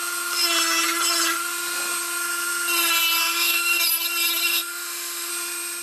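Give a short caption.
Dremel rotary tool spinning a wood burr bit against oak: a steady high motor whine with grinding that swells and eases as the bit bites into the wood.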